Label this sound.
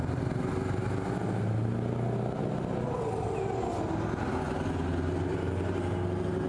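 truck engine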